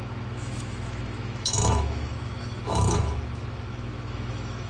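Tire of a hand-spun motorcycle front wheel rubbing on the fender twice, about a second apart, over a steady low hum. The rub comes from the wheel being out of true by about half an inch.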